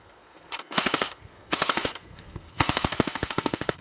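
Airsoft gun firing three short full-auto bursts of rapid clicking shots, the last and longest lasting about a second.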